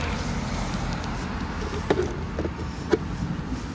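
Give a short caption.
A few sharp plastic clicks and knocks from the door-mirror glass and its plastic backing plate being handled and fitted back into the mirror housing, over a steady low outdoor rumble.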